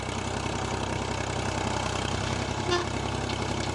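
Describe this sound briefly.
Vintage tractor engine running steadily under load as it pulls a mounted plough through the soil.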